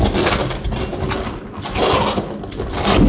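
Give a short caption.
A rubber inner tube being pushed and worked by hand into a Vespa scooter tyre: continual irregular rubbing and rustling of rubber on rubber, with a few louder knocks.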